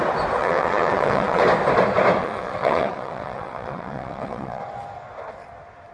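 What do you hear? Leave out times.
JR Kyushu 817 series electric train crossing a steel girder bridge, its wheels clattering over the rail joints in a string of clacks.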